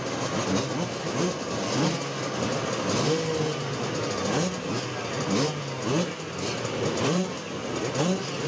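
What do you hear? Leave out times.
Several vintage motocross motorcycles racing, their engines revving, several at once, each rising and dropping in pitch over and over.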